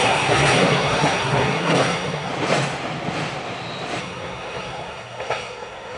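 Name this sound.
freight train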